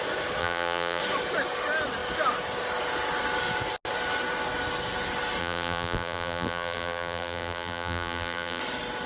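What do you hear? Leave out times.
A US Coast Guard MH-65 Dolphin helicopter's turbines and rotor run loudly as it lifts off and climbs away, a steady turbine whine over a noisy rotor rumble.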